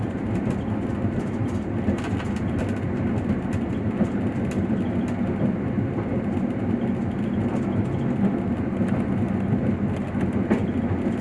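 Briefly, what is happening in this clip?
Passenger train running along the line, heard from inside the carriage: a steady low rumble, with wheels clacking sharply over the rails now and then.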